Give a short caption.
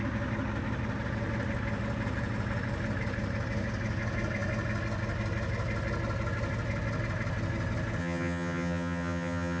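Old rat-rod pickup's engine idling steadily through its side-exit exhaust.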